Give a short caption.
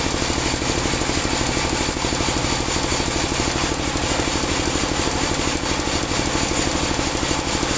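Band sawmill running steadily, its engine humming under a steady high whine.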